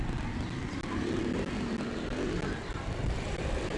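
Low, steady rumble of a vehicle engine.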